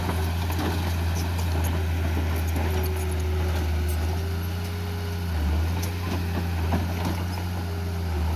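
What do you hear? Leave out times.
Heavy diesel earthmoving machinery running steadily with a low, even drone.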